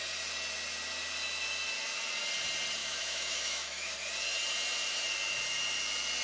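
Electric hand mixer switched on, its motor whining up to speed and then running steadily as the beaters whip eggs and sugar in a plastic bowl. About three and a half seconds in, the pitch dips briefly and comes back slightly higher.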